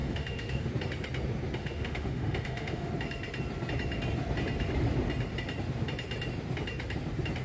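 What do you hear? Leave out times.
Pair of Alco diesel locomotives hauling a container train, their engines growing steadily louder as they approach.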